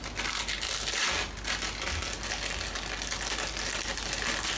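Plastic film of individually wrapped cheese slices crinkling as the slices are peeled out of it by hand, loudest about a second in.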